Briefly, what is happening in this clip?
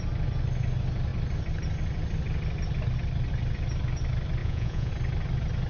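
Four-wheel-drive vehicle's engine idling steadily.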